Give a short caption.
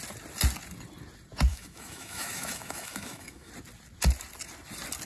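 A hatchet chopping a pile of thin dead branches: about eight sharp chops at uneven intervals, with twigs crackling and rustling between them.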